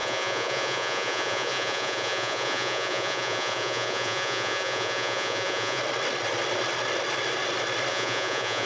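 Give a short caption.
Solis Scala Zero electric burr coffee grinder running steadily while grinding coffee beans.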